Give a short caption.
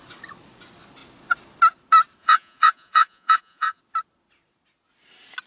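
Wild turkeys yelping.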